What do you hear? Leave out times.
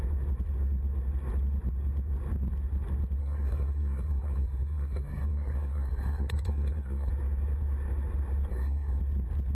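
Wind buffeting the microphone of a camera on a road bike riding fast in a group: a loud, steady low rumble, with a few faint clicks.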